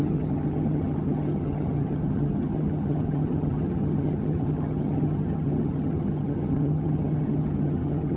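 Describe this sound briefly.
Cabin noise of a Widerøe Dash 8 turboprop taxiing.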